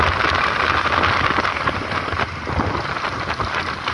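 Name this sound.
motorcycle ride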